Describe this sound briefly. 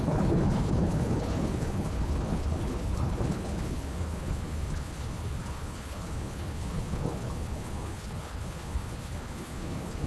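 Heavy rain in a thunderstorm with rumbling thunder.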